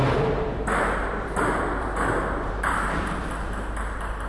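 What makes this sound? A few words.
table tennis ball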